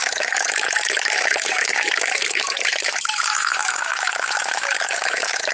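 Water pouring in a steady stream from a plastic bottle into an aluminium rice-cooker pot, splashing on the metal as it fills. There is a brief break about halfway, after which the splashing rises slightly in pitch.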